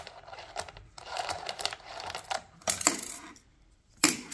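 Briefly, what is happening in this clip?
Nuts being loosened with a 10 mm wrench on a motorcycle's turn-signal bracket: irregular metallic clicks and clinks of the wrench and small metal parts, in scattered clusters.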